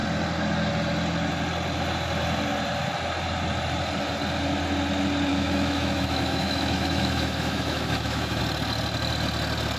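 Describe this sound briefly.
Sonalika DI-50 RX tractor's diesel engine running steadily as the tractor works through a flooded paddy field with a rear implement.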